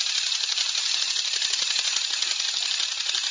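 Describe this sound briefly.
Lego Technic pneumatic compressor driven by a Power Functions large motor, running steadily with a high mechanical rattle.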